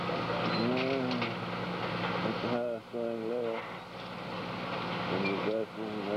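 Steady running of a heavy demolition machine's diesel engine, with indistinct voices heard three times over it.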